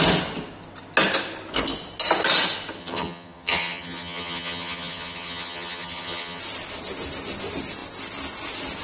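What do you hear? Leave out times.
Steel wool pad scrubbing a stainless-steel gas stove top coated in cleaning paste: steady back-and-forth scrubbing at stuck-on grime.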